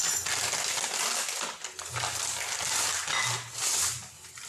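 Plastic packaging crinkling and rustling in irregular bursts as a parcel is unwrapped by hand.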